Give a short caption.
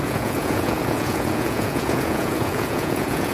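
Steady monsoon rain pattering on leafy garden plants, with two brief dull knocks.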